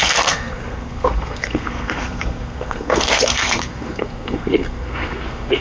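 Biting into a pork belly banh mi and chewing it, faint. There are two short crunchy bursts, one right at the start and one about three seconds in, with soft chewing clicks in between and after.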